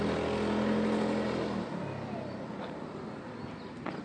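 Small engine of a motorized drift trike running at a steady pitch on the track, its sound fading as the trike moves away after about two seconds. A single sharp click near the end.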